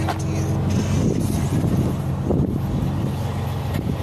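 A steady low mechanical hum under faint outdoor background noise.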